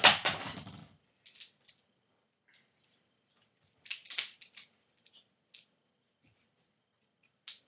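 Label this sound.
juggling clubs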